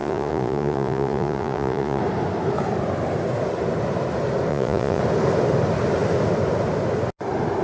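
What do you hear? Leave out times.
Heavy ocean surf from large storm-driven waves, a steady roar that rises and falls in level as the waves break.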